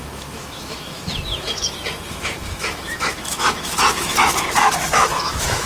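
A young black gundog panting in quick, regular breaths, about two or three a second, around a retrieve dummy held in its mouth. The breathing grows louder over the last few seconds as the dog comes right up close.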